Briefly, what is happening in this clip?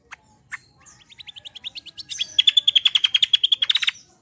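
Caged kecial kombo singing in bursts of sharp chirps and fast rattling trills.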